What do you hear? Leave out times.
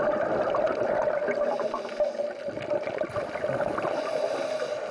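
Underwater recording of scuba divers breathing through their regulators.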